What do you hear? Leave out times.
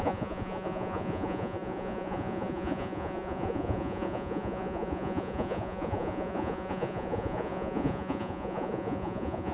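Kintetsu 2800 series electric train running steadily, heard aboard motor car Mo 2852: a continuous rumble of wheels on rail with clickety-clack over rail joints and occasional short clicks.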